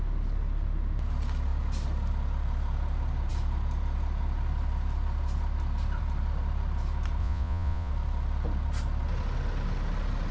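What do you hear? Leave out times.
Diesel chip truck's engine running steadily, with scattered light clicks and knocks over it.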